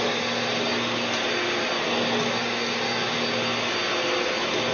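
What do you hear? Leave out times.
Bissell PowerForce Helix (12B1) bagless upright vacuum with its 10-amp motor running steadily, a constant motor whine with airflow rush.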